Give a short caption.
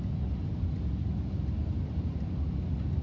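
Steady low road and engine rumble heard from inside a moving vehicle driving in city traffic.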